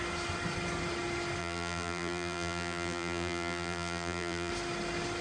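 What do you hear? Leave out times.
1999 Okamoto PSG-52DX surface grinder running a test cut after maintenance. Its new, inverter-controlled spindle gives a steady whine as the table carries the workpiece back and forth under the grinding wheel.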